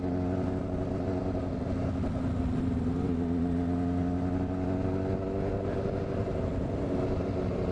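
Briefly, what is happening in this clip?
Suzuki GSX750F's inline-four engine with an open exhaust, heard while riding.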